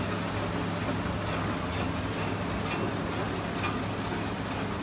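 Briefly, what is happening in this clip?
Automatic packing machine for plastic cutlery running.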